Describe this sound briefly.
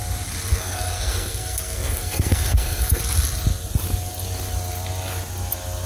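Footsteps and handling knocks from a walker on a leafy forest path over a low rumble of handling on the microphone.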